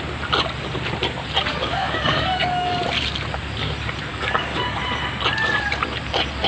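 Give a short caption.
A pig chomping and slurping feed from a metal bowl in quick irregular clicks, with chickens clucking now and then.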